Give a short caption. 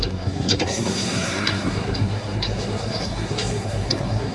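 Semi truck's diesel engine running at low speed, heard from inside the cab.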